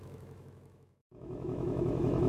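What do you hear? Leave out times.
Two Shelby Mustang V8s idling steadily in turn.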